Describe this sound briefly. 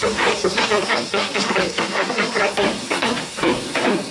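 Hammering on the steel of an old boat during maintenance work.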